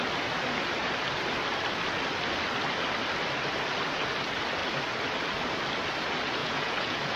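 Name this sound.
outdoor ambience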